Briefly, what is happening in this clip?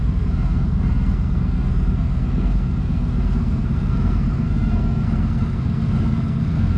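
2013 Victory Boardwalk's Freedom 106 V-twin idling steadily.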